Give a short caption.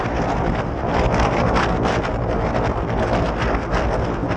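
Polaris RZR 900 side-by-side's twin-cylinder engine running steadily while driving over sand, with wind rushing on the microphone.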